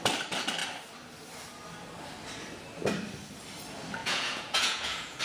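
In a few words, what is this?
weight plates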